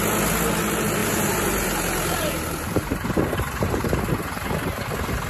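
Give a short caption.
Mahindra 575 DI tractor's diesel engine running steadily.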